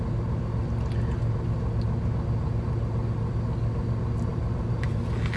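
Diesel engine of a Hino Profia truck idling, a steady low hum heard from inside the cab, with a few short clicks near the end.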